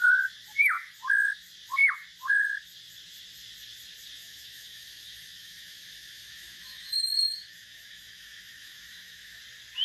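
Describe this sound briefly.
Caged hill myna and white-rumped shama singing: short phrases of clear whistled notes that sweep up and down.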